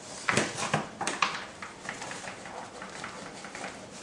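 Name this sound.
paper bag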